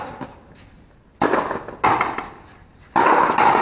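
Frontenis rally: sharp smacks of the rubber ball off rackets and the frontón wall, each ringing off the court. Two quick pairs of hits, about half a second apart, one pair around one and a half seconds in and another near three seconds in.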